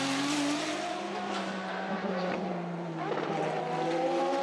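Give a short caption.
Several Ferrari FXX K EVOs' V12 engines accelerating hard past and away, one after another. Each engine note climbs in pitch, breaks at a gearshift and climbs again, with the cars overlapping and a few sharp cracks from the exhausts.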